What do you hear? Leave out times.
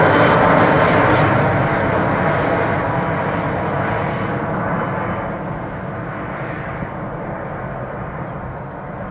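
Cessna 680 Citation Sovereign's twin Pratt & Whitney Canada PW306C turbofans at takeoff power, with a high whine that falls slightly in pitch as the jet passes.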